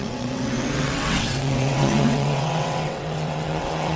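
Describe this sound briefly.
Classic Mini's four-cylinder A-series engine heard from inside the cabin, running steadily under load on a winding road.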